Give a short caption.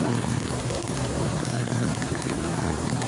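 Electric motor spinning the rotor of a homemade collective-pitch drone test rig: a steady hum with whirring air noise.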